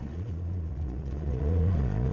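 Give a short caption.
Side-by-side UTV engine revving up and easing off again and again on a rough dirt trail.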